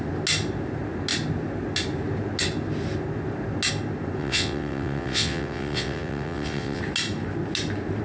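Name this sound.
knocking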